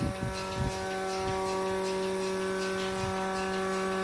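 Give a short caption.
Mini milking machine's vacuum pump motor running with a steady hum while the teat cups are on a cow.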